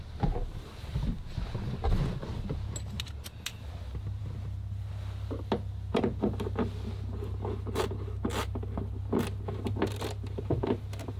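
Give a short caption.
Hands working on a van cab's interior trim around the windscreen pillar and headliner.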